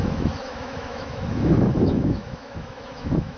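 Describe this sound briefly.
A swarm of Japanese honeybees buzzing in flight around their lure, a dense steady hum with repeated louder low swells.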